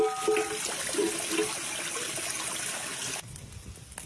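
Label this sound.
pouring water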